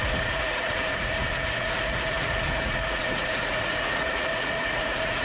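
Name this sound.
walnut huller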